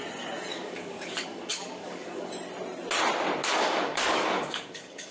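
Three pistol shots about half a second apart, each with a short echo off close concrete walls. A couple of faint clicks of gun handling come before them.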